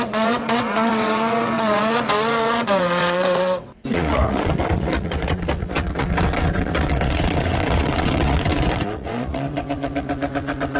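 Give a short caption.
Off-road buggy engines.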